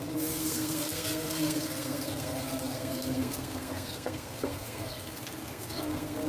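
Radish-and-carrot pakora batter frying in hot oil in an iron kadai: a steady sizzle, loudest soon after a fresh piece of batter goes into the oil near the start.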